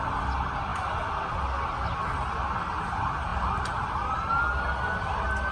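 An emergency vehicle siren wailing, its pitch rising slowly in the second half, over low rumbling street noise.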